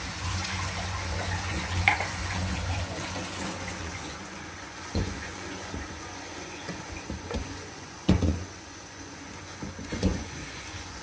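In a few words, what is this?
pouring water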